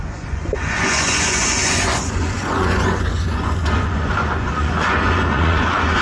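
Gas cutting torch burning against a stuck steel bolt on a truck leaf spring, its flame hissing. A sharper, higher hiss comes in about half a second in and lasts about a second, over a steady low hum.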